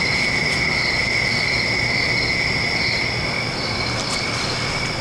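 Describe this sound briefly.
Crickets chirping: a steady high trill.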